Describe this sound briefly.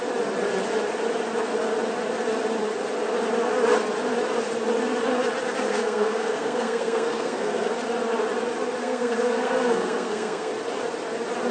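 Many honeybees buzzing together in a steady, dense hum.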